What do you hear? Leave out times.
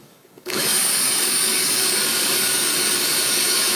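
Cordless drill running at a steady speed, driving a 1.5 mm bit into aluminium, in two runs.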